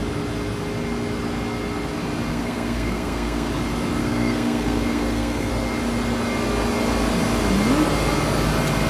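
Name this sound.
machine drone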